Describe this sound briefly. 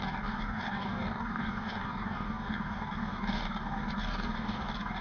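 Motorcycle engines running at low speed in a slow-moving column of motorcycles, heard from on board one of the bikes.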